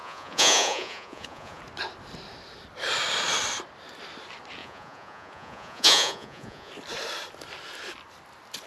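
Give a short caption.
A man breathing hard in heavy puffs and gasps from the strain of levering a large root out of the ground.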